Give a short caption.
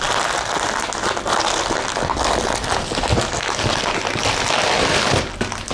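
Plastic wrapping and a diamond-painting canvas being unpacked and unfolded, crinkling and crackling continuously with several louder crinkles.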